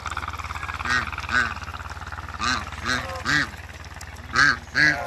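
Domestic geese honking: seven short honks in three little bursts, the last two the loudest.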